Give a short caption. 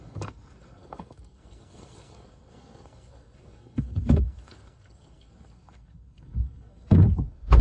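Bags and gear being lifted out of a car boot, knocking dully on the carpeted boot floor and sides.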